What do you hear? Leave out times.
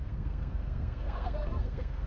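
Private jet on final approach.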